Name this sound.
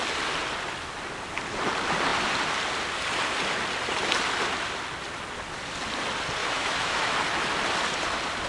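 waves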